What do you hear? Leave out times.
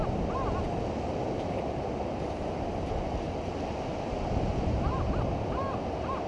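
Steady surf washing at the water's edge, with wind buffeting the microphone.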